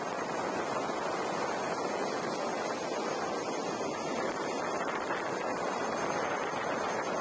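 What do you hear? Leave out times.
Steady rushing noise of wind on the microphone mixed with the rolling tyre of a Gotway Tesla electric unicycle on rough asphalt, at an even speed.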